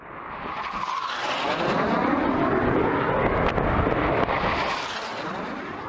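A fast aircraft passing low overhead: a loud rush of engine and air noise that swells in over the first second, holds, and eases off toward the end.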